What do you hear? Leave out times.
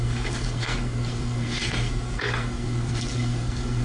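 Hand fillet knife cutting a crappie on paper over a countertop.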